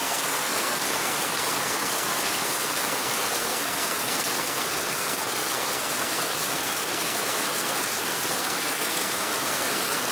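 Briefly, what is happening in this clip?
Steady heavy rain falling, with water dripping from the edge of the porch roof.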